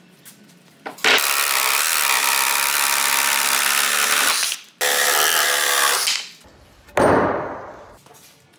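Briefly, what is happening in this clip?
Six sharp knocks in quick succession, each ringing away.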